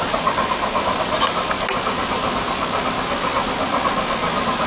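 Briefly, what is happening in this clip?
HSB metre-gauge steam locomotive working hard uphill at full throttle, its fast exhaust beats growing steadily louder as it approaches.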